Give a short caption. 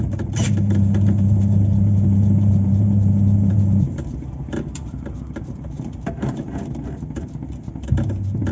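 Top-load washing machine running underneath its tub.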